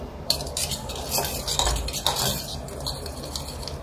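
Steel spoon stirring sugar syrup in a stainless steel bowl, scraping and clinking against the sides, with a sharp clink about half a second in and several more clinks through the middle.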